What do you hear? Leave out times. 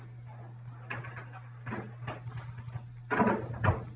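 Knocks and clatter of a laptop being set down on a table and a metal-legged lectern stand being lifted and set upside down on the table.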